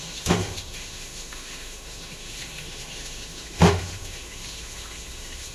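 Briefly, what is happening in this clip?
Water running from a kitchen tap into a stainless steel sink as raw fish pieces are rinsed by hand in a steel bowl, with about six sharp knocks against the bowls along the way.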